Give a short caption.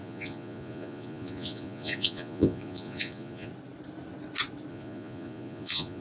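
Clear slime mixed with makeup being pressed and stretched by hand, giving faint, irregular sticky clicks and small pops.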